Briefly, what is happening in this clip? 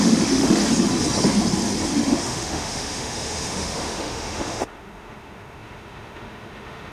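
A train passes close by with its wheels clattering over the rails.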